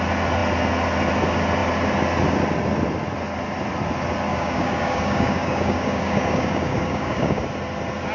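Speedboat engine droning steadily while the boat runs fast, over the rush of water and wind.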